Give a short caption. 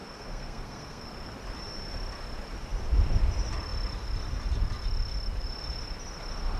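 Crickets chirping in a steady, high-pitched chorus.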